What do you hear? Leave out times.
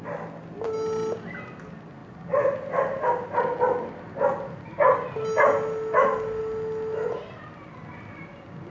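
Phone ringback tone from a smartphone speaker while a call rings out.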